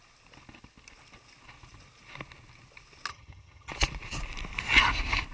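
Shallow water sloshing and splashing around a wooden fishing boat's hull and the legs of people wading beside it, with a few faint knocks. About two-thirds through, a louder stretch of splashing with a low rumble lasts a second or two.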